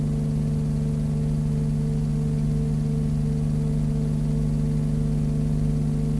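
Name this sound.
machine hum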